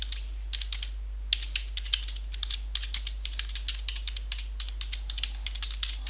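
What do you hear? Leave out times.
Computer keyboard being typed on in quick runs of keystrokes.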